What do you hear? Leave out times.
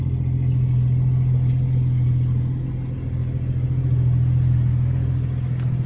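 Jeep Cherokee XJ engine idling.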